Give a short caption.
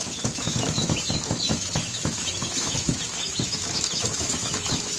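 A large brood of newly hatched ducklings peeping all at once, a dense unbroken chorus of short, high, overlapping calls.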